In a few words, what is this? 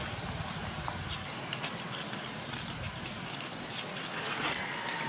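animal call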